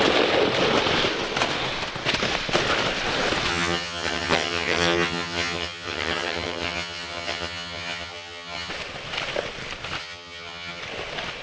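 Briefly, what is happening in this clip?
Snowshoes crunching through crusted snow step after step, with a plastic pulk sled scraping along the snow behind.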